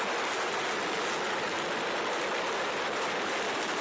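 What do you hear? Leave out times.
A steady, loud rushing noise with no separate bangs.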